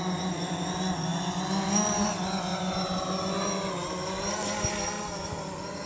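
DJI Phantom 4 quadcopter's propellers humming steadily in flight, the pitch wavering up and down as the motor speeds change.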